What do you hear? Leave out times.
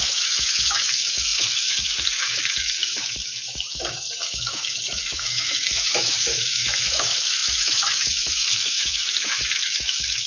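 Battered brook trout frying in hot oil in a stainless skillet: a steady sizzling hiss with many small crackles and pops.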